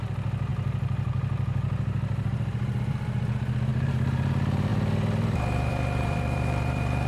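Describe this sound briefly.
Triumph Speed Twin 900's parallel-twin engine running under way at road speed, heard from the rider's seat.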